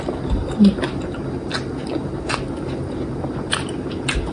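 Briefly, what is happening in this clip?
Close-miked chewing of a mouthful of fried sunny-side-up egg.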